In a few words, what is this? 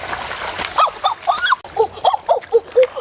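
animal calls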